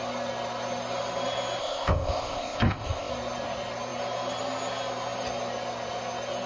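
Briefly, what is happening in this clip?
A wrench clanking and knocking on overhead plumbing fittings as unions are broken loose.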